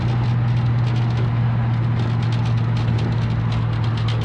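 A 1982 Chevrolet C10 pickup on the move, heard inside the cab: a steady low engine drone with frequent light clicks and rattles over it.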